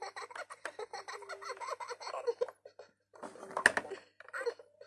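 LeapFrog Hug & Learn Bears talking book's speaker playing Brother Bear's recorded giggle, a quick run of laughs that stops about two and a half seconds in. A stiff plastic-and-board page is then flipped with a sharp clack and rustle about four seconds in.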